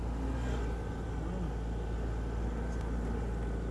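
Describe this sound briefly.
Car driving along a mountain road, heard from inside the cabin: a steady low engine and road rumble.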